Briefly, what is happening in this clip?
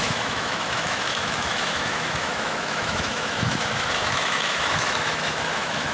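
Battery-powered toy train running around a plastic track.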